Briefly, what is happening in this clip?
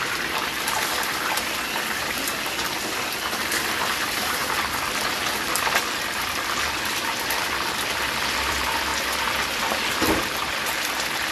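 Hot oil sizzling steadily as fish deep-fries in a frying pan.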